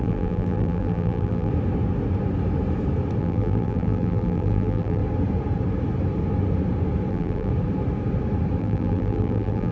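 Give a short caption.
Steady cabin roar of an Airbus A319-132 descending on approach, heard from a window seat over the wing: a loud, even rumble of airflow and its IAE V2500 engines, with a steady hum over it and no change in level.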